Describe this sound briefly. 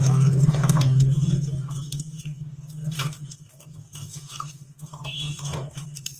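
Cut potato sticks being swished and rubbed by hand in a bowl of water: irregular small splashes, drips and light clicks as the wet sticks knock together.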